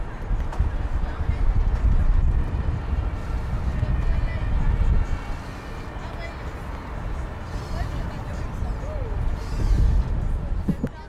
Norrmalm, Stockholm, Suecia - Gunshots
Canonades de fons.
Gunshots background.
Cañonazos de fondo.